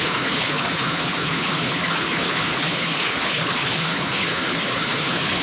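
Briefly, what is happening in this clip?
Automatic tunnel car wash running: water spraying and brushes turning make a steady rushing noise over a low motor hum.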